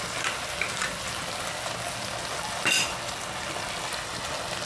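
Marinated beef and potato slices sizzling on a hot nonstick grill pan, a steady hiss. A few light clicks and one sharp clack near three seconds in come as the food is turned.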